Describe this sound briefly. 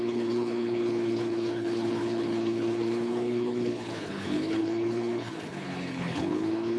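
ATV engine running under throttle on a dirt trail.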